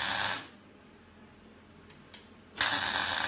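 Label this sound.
welder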